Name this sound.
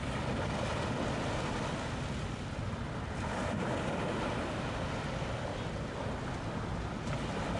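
waves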